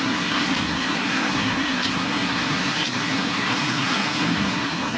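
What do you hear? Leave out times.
Twin outboard motors running steadily at trolling speed, a constant low drone over the rush of the wake and wind.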